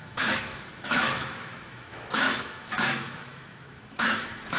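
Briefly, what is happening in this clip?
Empty steel stair-climbing hand truck with three-wheel star clusters bumping down stone steps.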